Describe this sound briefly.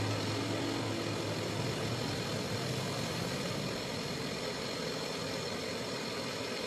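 Refrigerator compressor running with a steady low hum while refrigerant gas is charged into its line from a small can.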